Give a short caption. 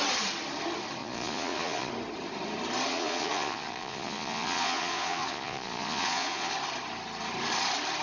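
Lotus 88 Formula One car's Cosworth DFV V8 firing up and revving hard in quick, very loud blips, which the caption calls one of the loudest things ever heard.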